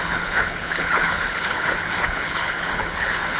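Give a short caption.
Water rushing and splashing steadily along a Fanatic Ultra Cat longboard windsurf board's hull as it sails, with wind on the microphone.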